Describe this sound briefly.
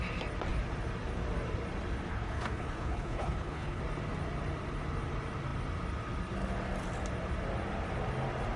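A few sharp clicks and taps of plastic Hot Wheels track pieces being handled, over a steady low rumble.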